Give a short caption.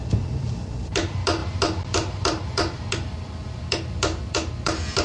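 Steel pick tapping and chipping at the plaster and rock matrix around a fossil bone.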